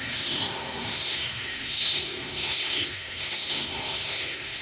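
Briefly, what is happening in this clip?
Battery-powered weed eater with a cutting blade.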